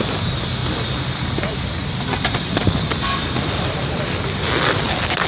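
Steady outdoor background noise, then a single sharp clack near the end as an inline skate lands on a concrete ledge to start a grind.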